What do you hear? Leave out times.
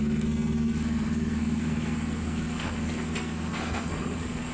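MAN TGS 40.440 6x6 tractor unit's inline-six diesel engine running under the load of a lowboy carrying a 50-ton excavator, a steady drone that slowly fades as the truck moves away.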